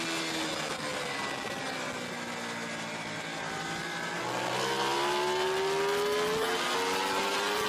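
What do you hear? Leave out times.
Racing motorcycle engines at high revs, heard from a camera bike on track: the pitch climbs hard under acceleration and falls away on the overrun into corners, several times over.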